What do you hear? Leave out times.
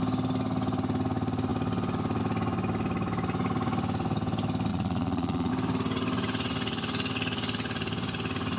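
Outrigger fishing boat's engine running steadily at sea, with a constant low chugging drone.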